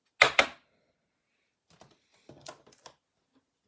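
Trading cards in hard plastic top-loaders being handled and set down: one sharp knock less than half a second in, then a few light clicks and taps a couple of seconds later.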